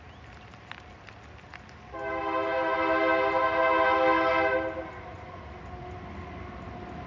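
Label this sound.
train horn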